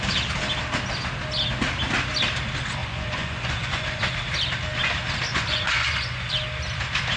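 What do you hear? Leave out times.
Passenger train's wheels clattering over rail joints and points as it pulls away, the clatter fading steadily.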